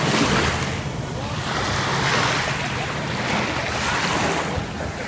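Small sea waves breaking and washing up a sandy shore, the surf rising and falling in surges every couple of seconds.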